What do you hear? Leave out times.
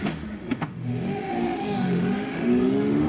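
Lamborghini Diablo's V12 idling steadily.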